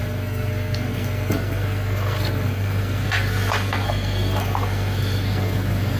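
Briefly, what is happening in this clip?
Small motorcycle engine being handled and worked on with hand tools: scattered metal clicks and knocks, the sharpest a few early on as the engine is set down on concrete.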